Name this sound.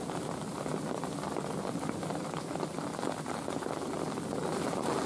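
rain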